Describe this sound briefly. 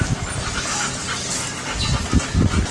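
Labrador retrievers panting and licking at close range, with irregular breathy, wet sounds.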